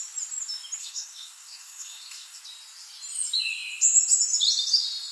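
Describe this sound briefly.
Several songbirds singing.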